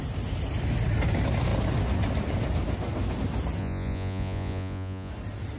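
Autorack freight cars rolling past at close range: a steady rumble of steel wheels on the rails, swelling a little a second or two in.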